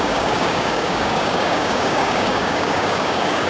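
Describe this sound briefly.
Shallow Alpine river running fast over stones and gravel, close to the microphone: a steady rush of water.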